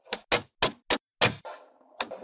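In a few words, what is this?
magnetic balls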